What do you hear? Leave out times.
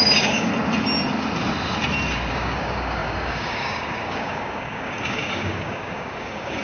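Garbage truck approaching down a residential street: steady engine and road noise that slowly fades.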